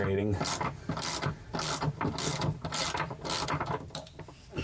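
Ratchet wrench clicking in repeated short strokes as the top-mount nut of a BMW E36 M3 rear shock is undone.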